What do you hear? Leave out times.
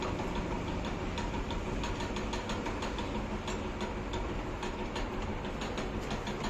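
Steady mechanical running noise with a constant hum, broken by scattered sharp clicks and knocks.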